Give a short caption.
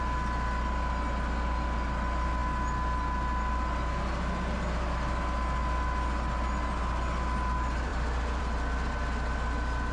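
UTB Universal 650 tractor's four-cylinder diesel running steadily, a deep drone with a thin high whine over it that drops out now and then.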